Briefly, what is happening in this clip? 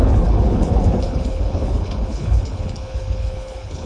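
Rolling thunder.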